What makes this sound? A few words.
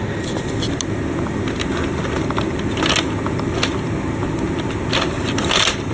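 toy train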